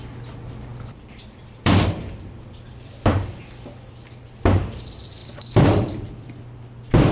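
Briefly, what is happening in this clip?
Kitchen work noise: a run of sharp knocks and thumps over a steady low hum.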